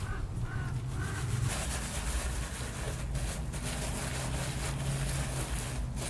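Hands stirring and sifting small red berries in a coiled grass basket, a soft rustling over a steady low hum.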